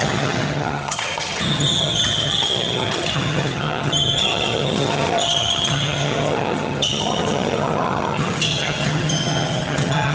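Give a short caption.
Live indoor basketball game: a ball bouncing and dribbling on a hardwood gym floor, with repeated sharp knocks, short high squeaks and players' voices echoing in a large hall.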